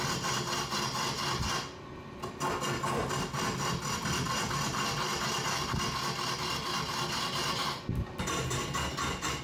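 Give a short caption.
A lathe tool cutting a large log spinning on a wood lathe. The sound is a steady scraping with a fast, even rhythm of fine strokes, and it breaks off briefly several times.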